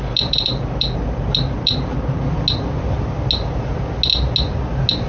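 Radalert 50 Geiger counter ticking: short, high-pitched beep-clicks at random intervals, sometimes several in quick succession. Each tick is one radiation count, here from a radium-dial clock held against the detector.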